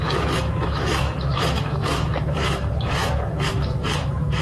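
Someone chewing a crisp, crunchy snack: a steady run of sharp crunches, a little over two a second.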